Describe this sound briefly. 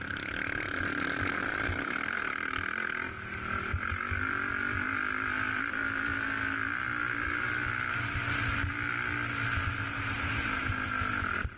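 A race ATV's engine running hard at speed, heard from on board the quad.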